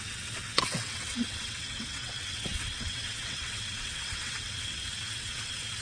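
Water spraying steadily from a pistol-grip garden hose nozzle in a wide shower: an even hiss, with one sharp click about half a second in. The spray sound cuts off suddenly near the end.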